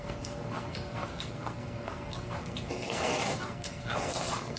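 Noodles being slurped off chopsticks: a loud hissing slurp about two and a half seconds in and a shorter one a second later, after light chewing with small clicks.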